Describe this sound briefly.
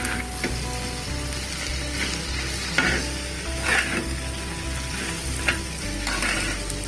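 Flat rice noodles with egg, chicken, fish and paneer sizzling in a hot pan as they are tossed and mixed with a metal spatula and tongs.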